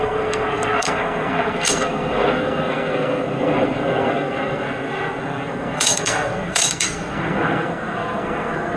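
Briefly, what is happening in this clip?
Suppressed CZ Scorpion EVO 3 S1 semi-automatic .22 LR carbine firing subsonic rounds.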